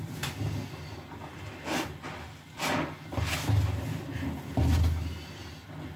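Soaked sponges being squeezed and pressed by hand in a plastic tub of soapy water heaped with thick foam: wet squelches and sloshes at irregular intervals, the loudest about five seconds in.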